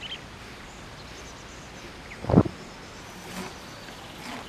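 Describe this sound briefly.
Grassland ambience.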